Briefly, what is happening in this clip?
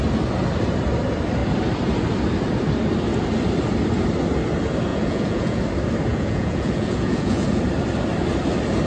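Long freight train of open wagons rolling past.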